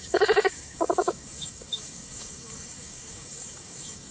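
Vervet monkey calls: three short bleating calls in quick succession in the first second and a half, the last one fainter, followed by a faint steady high hiss.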